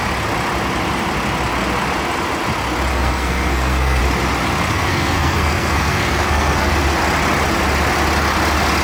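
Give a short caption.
Engines of a fire service Mercedes-Benz Sprinter van and a Volvo rescue truck running as they pull away on a wet road.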